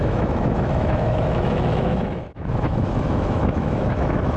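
Wind noise on the microphone over the running engine of a Royal Enfield Hunter 350, a 349 cc single-cylinder motorcycle, and road noise while riding on a highway. The sound drops out for an instant about halfway through.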